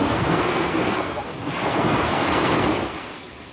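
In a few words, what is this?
sea waves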